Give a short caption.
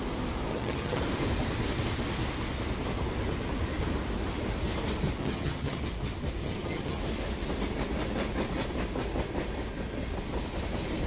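Freight train cars (tank cars, covered hoppers, autoracks and boxcars) rolling past at speed: a steady rumble of steel wheels on rail with a clickety-clack over the rail joints.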